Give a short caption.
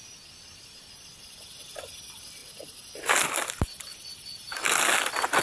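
Insects chirping steadily.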